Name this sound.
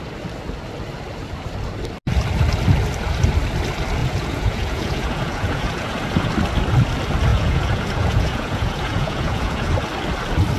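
water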